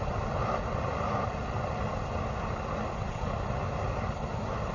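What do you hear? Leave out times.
Propane flamethrower made from a Harbor Freight weed burner.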